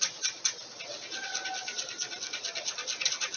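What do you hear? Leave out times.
A small screwdriver stirring two-part epoxy glue in a little plastic cup.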